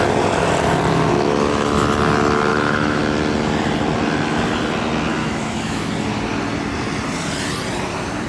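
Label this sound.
motorcycle traffic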